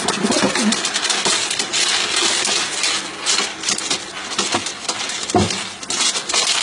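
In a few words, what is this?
pigeon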